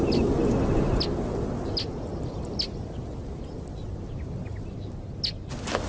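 Birds calling at dawn: short, sharp high chirps every second or so, one at a time. A few soft scuffing noises come in near the end.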